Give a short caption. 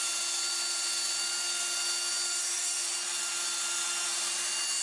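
Handheld drill spinning a wire wheel brush against the steel yoke of a driveshaft: a steady motor whine over a scratchy hiss.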